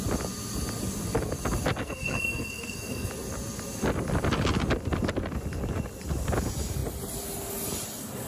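Rhaetian Railway narrow-gauge train running on the Bernina line: a steady rumble of wheels on rails with scattered clicks and a brief high wheel squeal about two seconds in. Heard from an open carriage window, with some wind on the microphone.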